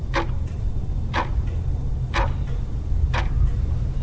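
A clock ticking once a second over a low hum.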